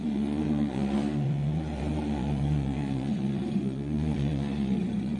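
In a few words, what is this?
car engine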